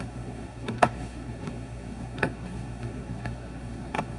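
Drill pen tapping diamond-painting drills onto the sticky canvas: a sharper click about every second and a half, with fainter small ticks between, over a low steady hum.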